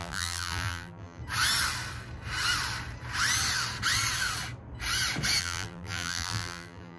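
Electric drive motor and gears of a homemade remote-control HMT 5911 model tractor whining in short throttle bursts, about one a second, each rising and falling in pitch as the tractor is driven back and forth in a throttle test.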